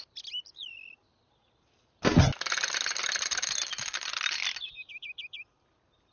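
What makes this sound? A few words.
chain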